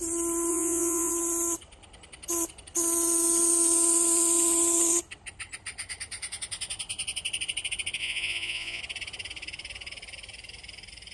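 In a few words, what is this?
steam locomotive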